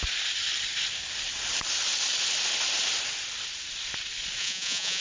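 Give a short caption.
Skis sliding and scraping over packed snow.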